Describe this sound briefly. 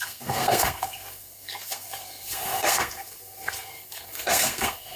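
A hand squishing raw chicken pieces through a spice marinade in a metal bowl.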